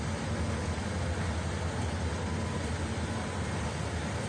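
Locomotive engine running steadily at idle, a constant low rumble.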